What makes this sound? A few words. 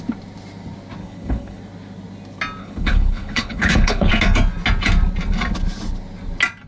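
hand tools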